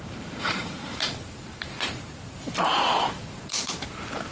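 Fingernail picking at the edge of a metal Blu-ray steelbook's front cover to peel it off: several sharp, separate clicks of nail against the case, with a short rustling hiss about three seconds in.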